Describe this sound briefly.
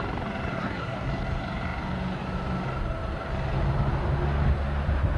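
Coast Guard Aérospatiale HH-65 Dolphin helicopter flying low and hovering, its rotors and turbines running steadily with a high whine over the rotor noise.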